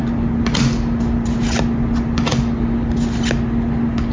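Topps baseball trading cards being flipped through by hand: irregular short slides and snaps of card on card, the sharpest about a second in and near the end.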